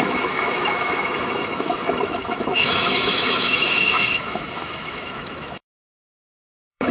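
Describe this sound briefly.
Scuba diver breathing through a regulator underwater: a soft hiss between breaths.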